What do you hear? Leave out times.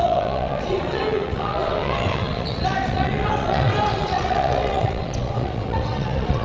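Basketball game sounds in a gymnasium: a ball being dribbled on the hardwood court and sneakers squeaking, under steady crowd chatter and shouts.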